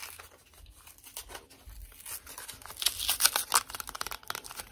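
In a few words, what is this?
plastic wrapper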